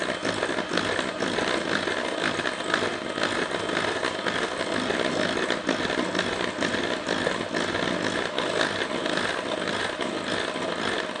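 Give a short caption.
Electric hand mixer running at medium speed, its twin beaters whipping egg whites into meringue in a stainless steel bowl: a steady motor whir with the beaters rattling against the bowl.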